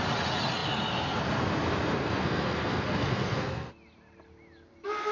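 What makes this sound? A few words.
steam locomotive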